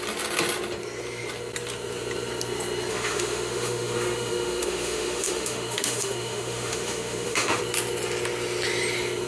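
Steady electric hum of a table-mounted sewing machine's motor left running, with a few light clicks as the thread is snipped with scissors.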